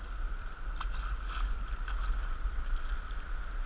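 Steady rush of moving river water around a canoe running a riffle, with a low rumble of wind on the microphone. A few faint paddle splashes come about one to one and a half seconds in.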